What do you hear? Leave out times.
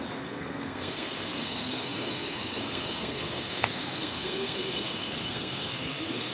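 Forest insects calling.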